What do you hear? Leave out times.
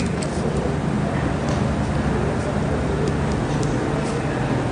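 Steady low rumble of background room noise with a few faint light ticks.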